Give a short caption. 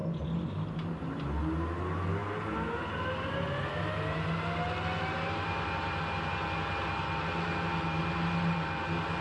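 Harrison metal lathe running while turning a steel hex bar.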